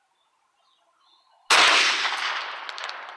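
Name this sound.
rifle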